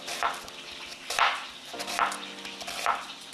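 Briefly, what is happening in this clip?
Chef's knife slicing a white onion on a cutting board.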